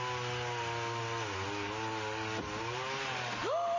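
Chainsaw running at high revs in played-back video audio, its pitch sagging twice as it bogs under load in a cut through a tree limb, with a brief sharp knock about two and a half seconds in. Near the end a person's voice breaks in with a rising-and-falling exclamation.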